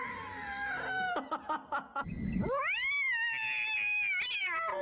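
Cats meowing: a falling meow, a few knocks, then a long loud yowl that rises and then falls in pitch over about three seconds.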